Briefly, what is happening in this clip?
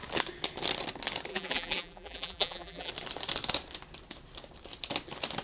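A small plastic blind-bag packet crinkling and crackling in the hands as it is worked open, in a quick irregular run of sharp crackles.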